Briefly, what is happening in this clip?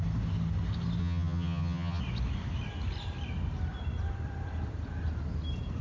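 Birds chirping in short calls over a steady low rumble of outdoor background noise.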